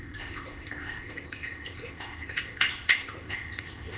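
A few light clicks and taps of small plastic cups and containers being handled on a baking sheet, most of them two to three seconds in, over a steady low background hum.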